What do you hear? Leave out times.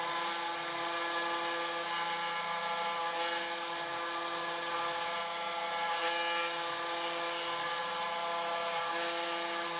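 CNC router spindle whining steadily as its bit mills a groove into Three Rivers stone.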